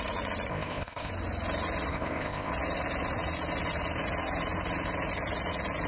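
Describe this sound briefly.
Tractor diesel engines running steadily under heavy load as two tractors chained back to back pull against each other in a tug-of-war.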